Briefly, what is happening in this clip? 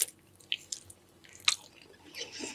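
A person eating a seafood boil close to the microphone.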